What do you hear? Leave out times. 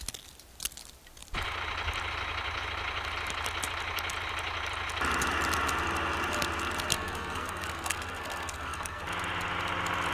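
Vehicle engines running steadily across a string of short clips that cut abruptly from one to the next.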